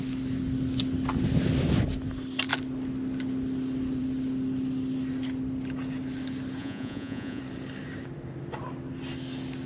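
Steady, even hum of a boat motor running, with a few sharp clicks and knocks in the first three seconds.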